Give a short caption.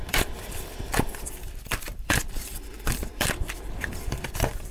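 A deck of tarot cards being shuffled and handled.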